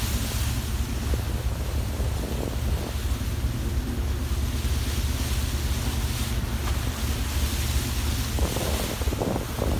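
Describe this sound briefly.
A ship's wake churning and rushing past the hull, with wind buffeting the microphone in gusts. Under it a steady low drone from the ship's engine.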